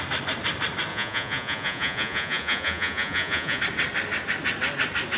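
Reading T-1 No. 2102, a 4-8-4 steam locomotive, working under steam as it approaches, its exhaust chuffing in a rapid, even beat over a low rumble.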